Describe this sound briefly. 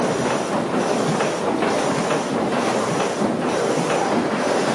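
Steam mill engine's condenser air pump at work: the vertical pump rod strokes up and down into the hot well while water churns and splashes, with a steady rhythmic clatter of the machinery.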